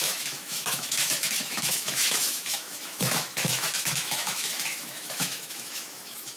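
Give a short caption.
Ferrets and a puppy at play on a hard floor: claws scrabbling and light knocks throughout.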